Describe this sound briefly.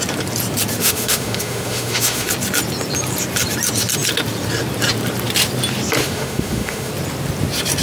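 Cleaver slicing a raw snakehead fish fillet on a round wooden chopping board: soft scraping of the blade through the flesh, with scattered light ticks of steel against the wood.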